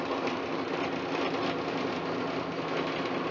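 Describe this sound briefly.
British Rail Class 03 diesel shunter's Gardner eight-cylinder engine running steadily, heard close up from inside the cab.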